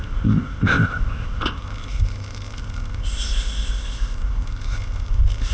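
A trolling boat's motor running low under the rumble of wind on the microphone. About halfway through, a high buzz sets in that fits a fishing reel's drag giving line to a heavy hooked fish; it drops out briefly and then runs on.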